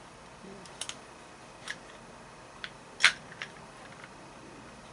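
A handful of sharp metallic clicks and clacks from an AR-15 rifle being handled, most likely the upper and lower being worked apart. The loudest clack comes about three seconds in.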